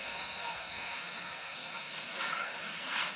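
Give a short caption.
Harbor Freight Central Pneumatic handheld gravity-feed blast gun hissing steadily as compressed air drives dried used coffee grounds onto a painted steel wheel, with the media flowing freely rather than clogging.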